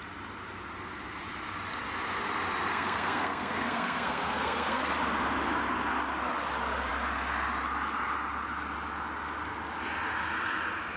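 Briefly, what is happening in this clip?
Fendt tractor running as it pulls a twin-rotor hay rake through a field, the engine and rake rotors heard together.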